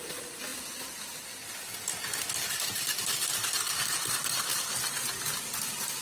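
Battery-powered Plarail Advance toy trains running on plastic track: small electric motors and gearboxes whirring, with a quick, uneven clatter of wheels and rattling from about two seconds in.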